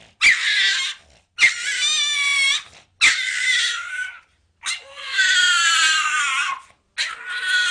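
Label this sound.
dog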